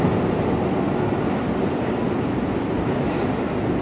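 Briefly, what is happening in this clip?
Sendai Subway Namboku Line 1000 series train pulling out of the platform. The motor whine rises in pitch as it accelerates past.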